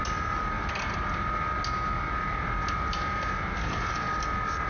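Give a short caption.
Scattered light clicks and clacks of hands working parts into the engine bay while the cooling fan control module is refitted, over a steady hum held at one pitch.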